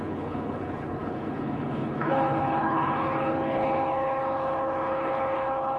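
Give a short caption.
A lashup of Delaware & Hudson diesel locomotives, five Alcos and an EMD, working up a grade with a heavy grain train, a steady low engine drone.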